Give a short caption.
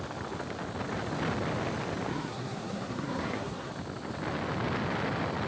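Wind rushing over the microphone and a motor vehicle's engine and road noise while riding on an open vehicle along a road.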